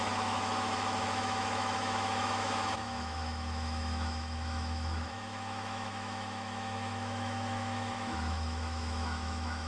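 Milling machine spindle running steadily with a whine while an end mill cuts an angled face on a small metal valve rocker. About a third of the way in the sound changes abruptly. After that a low hum comes in twice, each time for about two seconds.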